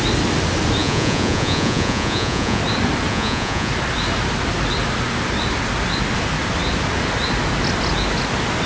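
Outdoor wind noise on the microphone with a short high chirp repeating evenly about every two-thirds of a second. Near the end comes a single sharp pop of a tennis racket striking the ball on a serve.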